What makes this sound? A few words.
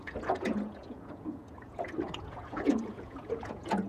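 water lapping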